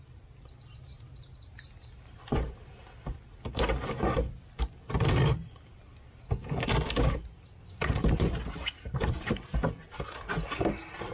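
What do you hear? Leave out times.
A package being opened and its contents handled.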